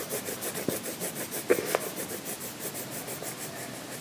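Colored pencil scratching faintly on paper in quick, even back-and-forth shading strokes.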